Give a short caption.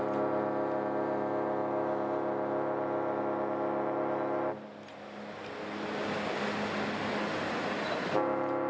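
Ship's horns of the cruise ships AIDAcosma and AIDAsol.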